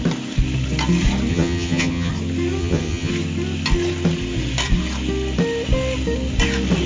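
Sliced bitter melon sizzling in hot oil in an aluminium wok over a high flame, stirred with a metal spatula that scrapes and clicks against the pan roughly once a second.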